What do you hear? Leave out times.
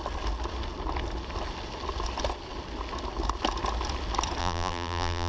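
Wind buffeting the microphone of a camera on a moving bicycle, a heavy steady rumble, with the tyres crunching and the bike rattling on a gravel road in many small ticks.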